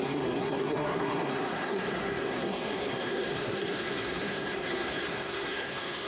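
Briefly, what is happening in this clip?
CNC chair-leg profiling machine cutting a wooden blank held by vacuum and clamps: a steady machine whine under the noise of the cutter working through wood.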